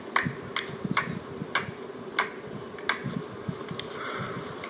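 One man clapping his hands slowly and alone, a mocking round of applause: about seven claps that space out and stop about three seconds in.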